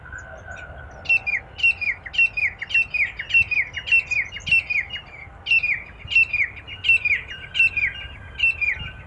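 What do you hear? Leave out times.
Asian green bee-eaters calling.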